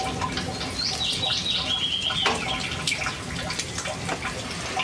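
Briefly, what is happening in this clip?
Steady rain falling, full of close, rapid drips and patters of drops striking surfaces.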